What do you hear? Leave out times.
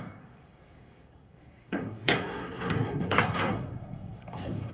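Steel hinge rod clunking and scraping against the welded pipe sections of a homemade hinge as it is worked out: a string of separate metallic knocks, some ringing briefly.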